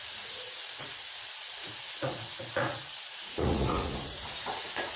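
Chopped shallots sizzling in oil in a metal kadai, with a steel spoon scraping and knocking against the pan as they are stirred; the loudest knocks come about two thirds of the way in.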